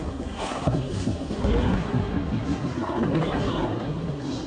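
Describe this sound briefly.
Bowling ball rolling down a wooden lane with a steady rumble.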